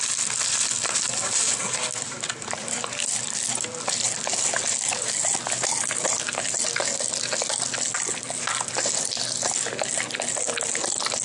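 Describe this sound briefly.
A dog licking and chewing spilled Pop Rocks candy off the carpet.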